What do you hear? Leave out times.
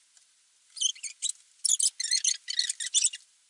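Wallpaper being scratched and torn off a wall by a toddler's fingers, in bursts of thin, high scratching and rustling.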